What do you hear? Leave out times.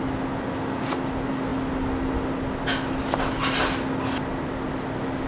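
Kitchen knife cutting through a bundle of thin green stalks on a cutting board, the blade knocking on the board a dozen or so times at uneven intervals.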